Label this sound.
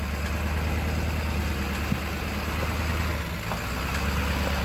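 truck engine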